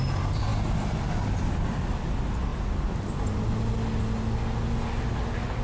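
A motor vehicle's engine running with a steady low hum, a higher hum joining about three and a half seconds in, over street traffic noise.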